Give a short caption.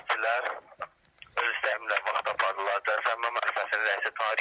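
A man speaking Azerbaijani without a break, in a thin, phone-quality voice recording.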